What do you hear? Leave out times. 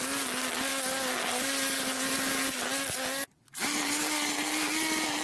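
Grass trimmer running at full speed and cutting grass and weeds, a steady high buzzing whine.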